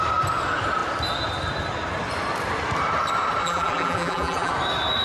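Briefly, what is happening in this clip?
Indoor volleyball rally on a hardwood court in a large, echoing gym: sneakers squeak on the floor and the ball is struck a few times.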